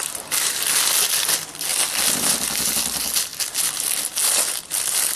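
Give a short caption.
Clear plastic wrapping rustling and crinkling in uneven surges as it is worked and pulled off a knife. The plastic clings to the knife's heavily oiled blade.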